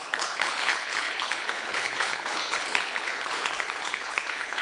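Audience applause: many hands clapping. It breaks out suddenly right at the start, then continues steadily.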